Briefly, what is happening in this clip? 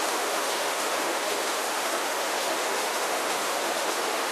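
Steady rain: an even hiss of many falling drops that holds at one level throughout, with no lulls or thunder.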